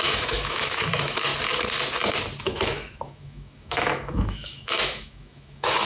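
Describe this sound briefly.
Loose plastic building bricks clattering and rattling as a hand rummages through a pile of them. The rattling comes in runs, broken by a few short pauses.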